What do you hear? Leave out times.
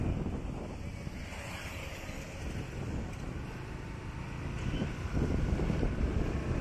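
Road and wind noise from a vehicle driving along a town street.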